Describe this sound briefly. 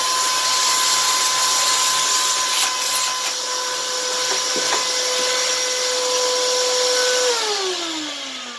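A canister vacuum cleaner runs steadily, a high motor whine over rushing air, as its nozzle sucks roasting dust off a metal plate.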